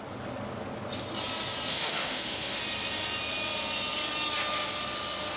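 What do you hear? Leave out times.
Large blade of an antique circular sawmill sawing through a pine log: a loud, steady saw noise with several high ringing tones.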